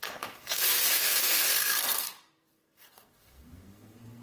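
Cordless power driver running in one burst of about a second and a half, backing out a bolt on the primary clutch of a Can-Am Outlander 500's CVT, then stopping sharply.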